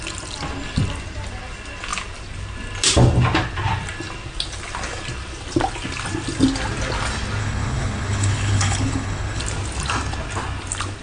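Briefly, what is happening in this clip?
Water from a handheld shower sprayer running over hair and splashing into a salon backwash basin as the hair is rinsed. A few sharp knocks break in.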